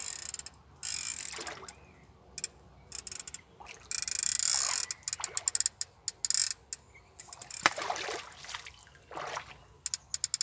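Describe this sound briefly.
Centrepin reel's ratchet check clicking in irregular bursts as a hooked fish pulls line, mixed with water splashing as the fish fights near the surface.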